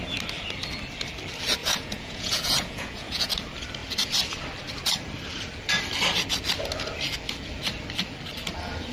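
Y-shaped vegetable peeler scraping the green skin off watermelon rind: faint, short strokes at an uneven pace, about one or two a second.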